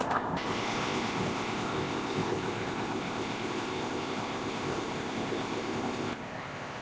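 A couple of footsteps on a gravel path, then the steady rush of water pouring over a small stone weir in a stream. Near the end the rush cuts off suddenly to a quieter, even hiss.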